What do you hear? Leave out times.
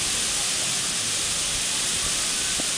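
High-pressure mist nozzles of a fog fountain hissing steadily as they spray fog.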